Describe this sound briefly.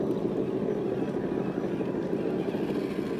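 Scale RC crawler's electric motor and gear drive running, a steady buzzing drone.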